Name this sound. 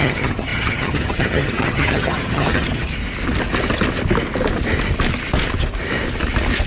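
mountain bike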